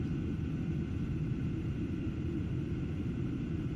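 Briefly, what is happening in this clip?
Steady cabin drone inside a Boeing 737-800 climbing after takeoff: its CFM56-7B turbofans and the airflow give an even low rumble, with a faint steady whine above it.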